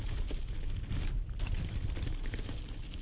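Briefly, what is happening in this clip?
Mountain bike rolling fast down a rocky dirt trail: a steady low rumble of tyres on loose stone, with scattered clicks and rattles from stones and the bike.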